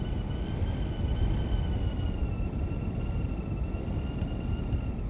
Sound effects > Natural elements and explosions
Wind - Multiple Recs
Multiple separate recordings of wind passing through a crack. Recorded with a Zoom H1essential.